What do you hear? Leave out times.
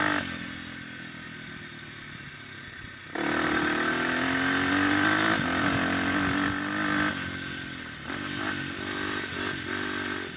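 Dirt bike engine revving up and falling back as it is ridden over a rough trail.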